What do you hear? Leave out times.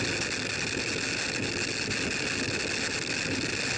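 Wind buffeting the microphone of a bicycle-mounted camera while riding, mixed with tyre and road noise and a steady high-pitched whine.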